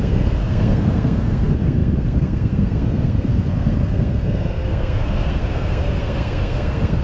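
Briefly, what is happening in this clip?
Airflow rushing over a wing-mounted camera's microphone on a hang glider in flight: a steady, heavy low buffeting with a faint tone that slowly wavers in pitch.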